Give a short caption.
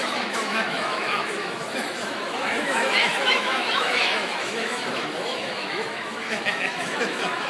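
Many voices chattering at once in a busy restaurant dining room, a steady babble of conversation with no single voice standing out.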